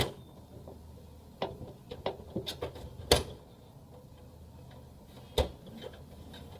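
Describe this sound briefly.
Irregular sharp clicks and knocks as the plastic side cover of an HP LaserJet M1132 laser printer is pried off its metal chassis by hand, its clips snapping loose.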